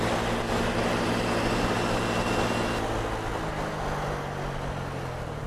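Mondial Cup moped engine running under way, with wind rushing over the helmet microphone; the engine note drops about three seconds in as the rider eases off.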